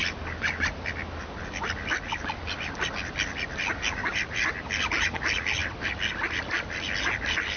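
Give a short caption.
A flock of ducks quacking and chattering.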